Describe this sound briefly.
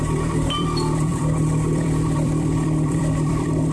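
Egg tray pulp-molding machine running with a steady low motor hum.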